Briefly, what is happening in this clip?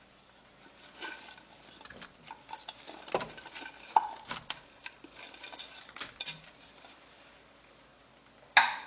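A wooden spoon knocking and scraping against a stainless-steel sauté pan as raw chicken pieces and chopped onion are stirred.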